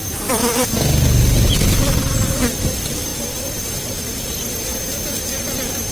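A flying insect buzzing close by: loudest for a couple of seconds starting about half a second in, then a fainter steady hum. A couple of light clicks come just before the loud part.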